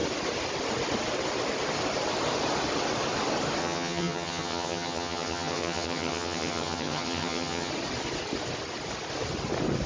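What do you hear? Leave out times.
Steady rushing noise of wind buffeting the microphone, over the sound of the Meuse flowing through the weir.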